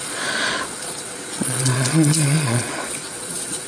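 A woman hums a short wordless "mm" with a gently rising and falling pitch about halfway through, while a few faint ticks come from glass beads and thread being handled.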